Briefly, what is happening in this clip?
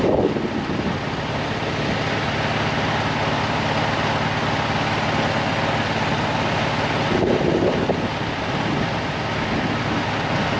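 An engine idling steadily.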